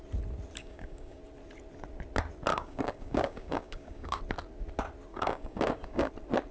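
A slate bar being bitten and chewed with loud, sharp crunches, a few light clicks at first and then a dense run of crackly crunches, several a second, from a little under two and a half seconds in.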